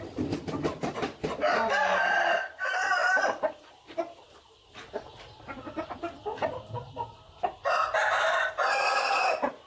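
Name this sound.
rooster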